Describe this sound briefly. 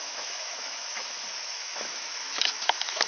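Steady, shrill chorus of summer insects.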